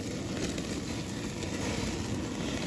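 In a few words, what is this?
grilling steak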